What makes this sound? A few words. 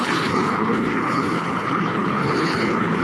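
car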